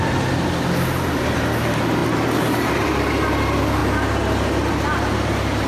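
Indoor ice rink ambience: a steady low rumble with indistinct voices from the crowd.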